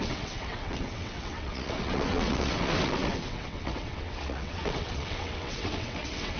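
Interior of a JNR Yokosuka Line electric train under way: a steady low rumble with sharp clicks of the wheels over rail joints, several of them near the end. The running noise swells from about one and a half seconds in to about three and a half.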